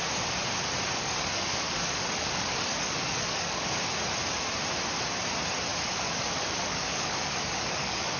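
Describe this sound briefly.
Rain falling steadily, an even hiss.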